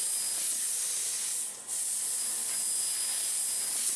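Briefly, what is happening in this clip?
Automatic laser tube cutting machine cutting a metal tube: a loud, steady, high hiss of gas blowing from the cutting head.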